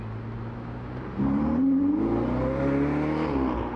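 Ferrari 488's twin-turbo V8 running low, then accelerating hard from about one and a half seconds in, its pitch climbing for two seconds and falling away near the end.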